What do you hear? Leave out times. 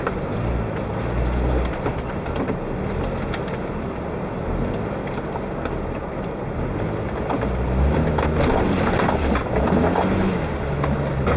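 Suzuki Jimny engine heard from inside the cabin, its revs climbing and dropping again and again as it drives off-road, with scattered knocks and rattles from the body over rough ground.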